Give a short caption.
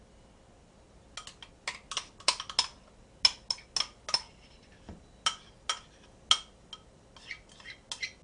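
Metal spoon clinking and scraping against a ceramic bowl and a stainless steel mixing bowl as melted cream cheese is spooned out.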